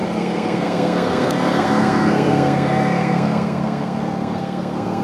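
A motor engine humming steadily in the background, growing louder for a couple of seconds about a second in and then easing off again, like a vehicle passing.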